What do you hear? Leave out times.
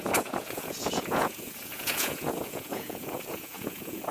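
Mountain bike riding down a rough dirt forest trail: tyres rolling and crunching over dirt, roots and stones, with frequent rattles, clicks and knocks from the bike over bumps.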